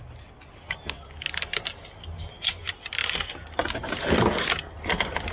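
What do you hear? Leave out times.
Plastic air-cushion packaging crinkling and rustling as it is handled in a cardboard box, with scattered clicks and taps.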